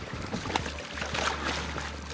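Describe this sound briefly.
Water splashing and churning as swamp buffalo plunge off a pen ramp into the swamp and swim, a dense, irregular run of splashes over a steady low hum.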